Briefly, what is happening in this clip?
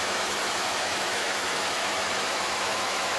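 Yanmar AE447 combine harvester running close by, its engine and machinery making a loud, even noise with a faint low hum under it while it travels on its rubber crawler tracks.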